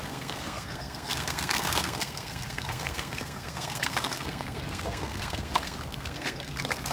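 Sea water lapping and splashing in small irregular splashes over a low steady rumble.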